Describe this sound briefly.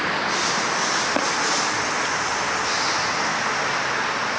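Steady, even rushing noise with no distinct events, like the hum of a vehicle's cabin or passing traffic.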